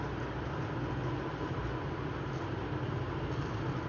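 Steady low rumbling background noise with a faint thin steady tone above it, unchanging throughout.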